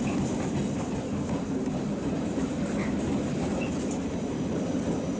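Stainless-steel suburban passenger coaches rolling past as the train pulls out of the station: a steady rumble of wheels on the rails.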